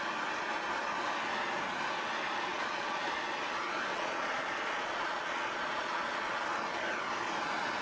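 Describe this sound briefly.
Handheld propane torch burning with a steady hiss, its flame held on a knife handle to heat and darken it and warm the pine-pitch glue.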